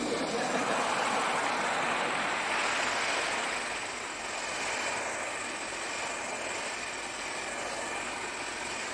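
Handheld hair dryer running steadily, a steady rush of air that is a little louder in the first few seconds and eases slightly after that.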